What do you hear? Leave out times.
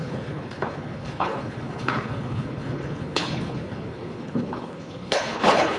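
A metal spatula scrapes and knocks against the inside of a large metal cooking pot as rice is stirred through hot broth.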